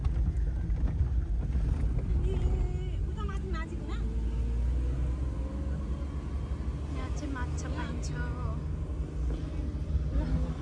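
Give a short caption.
Steady low rumble of a car heard from inside the cabin while it is under way, with people's voices talking over it at times.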